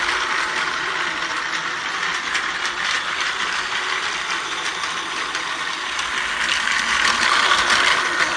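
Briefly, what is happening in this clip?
Takara Tomy Plarail toy train (Kiha 183 series 'Asahiyama Zoo' set) running laps on plastic track: its small battery motor whirring and its gears and wheels rattling.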